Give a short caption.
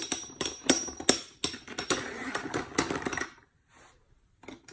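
Two metal-wheeled Beyblade spinning tops whirring across a clear plastic stadium.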